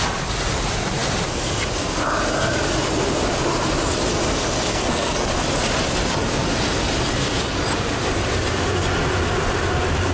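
Steady loud rumbling noise, with a low hum growing stronger in the second half.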